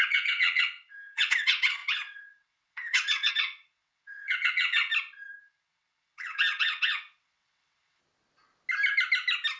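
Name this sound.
parrot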